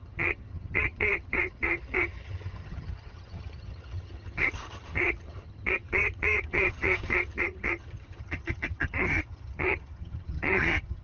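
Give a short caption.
A large flock of waterfowl calling overhead.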